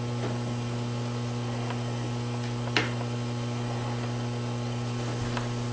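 Steady electrical mains hum with a single sharp click about two and a half seconds in.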